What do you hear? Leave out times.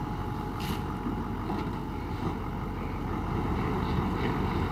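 Toyota LandCruiser 200 Series driving slowly over a rutted, muddy dirt track, its engine running under light load and its tyres working through mud and stones.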